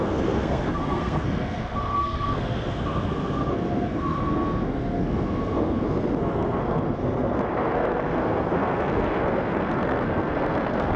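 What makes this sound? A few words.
wind noise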